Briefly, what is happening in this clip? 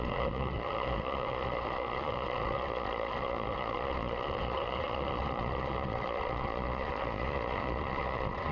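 Steady, loud wind rush buffeting the microphone of a handlebar-mounted camera on a road bike riding fast.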